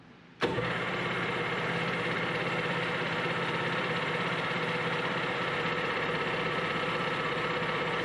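Sea-Doo SP's Rotax two-stroke engine being turned over on its electric starter with the choke on, after a carburetor rebuild. It is a steady sound that starts suddenly about half a second in, holds for about eight seconds, and stops quickly near the end.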